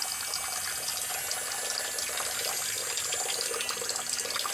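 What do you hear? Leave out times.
Small battery-powered motor of a homemade miniature water pump running with a steady whine.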